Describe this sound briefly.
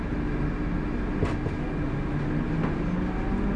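Inside an 81-740.1 Rusich metro train pulling out of a station into the tunnel: a steady low rumble of wheels on rail.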